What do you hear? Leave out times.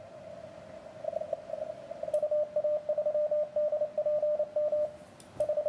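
Morse code (CW) heard through a ham radio transceiver on the 17 m band: a single tone keyed rapidly on and off, with band hiss in the pauses between sendings.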